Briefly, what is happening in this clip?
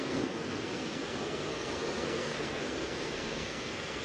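Freight train of empty tank wagons hauled by an SŽ class 664 diesel locomotive rolling through a station: a steady rushing rumble that gradually fades as the train moves away.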